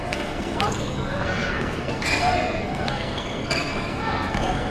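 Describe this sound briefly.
Echoing sports-hall din from badminton play: background voices with scattered sharp knocks and thuds.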